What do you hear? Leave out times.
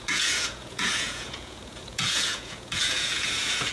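A plastic squeegee rubbed in repeated short strokes over vinyl stencil on a wooden board, pressing the stencil down.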